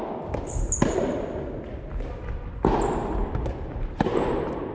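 Soft tennis rally: a rubber soft tennis ball struck back and forth by rackets, sharp hits about every one and a half seconds, each ringing on in the gymnasium's long echo.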